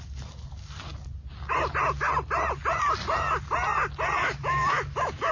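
A rapid, even series of harsh crow-like caws, about three a second, starting about a second in.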